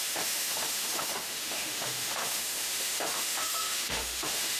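Chopped beetroot sizzling in oil in a metal pan while a wooden spatula stirs it, scraping and knocking against the pan at irregular moments.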